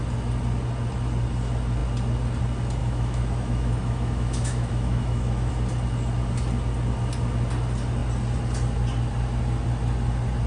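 Steady low hum of a running household machine, with a few faint light clicks.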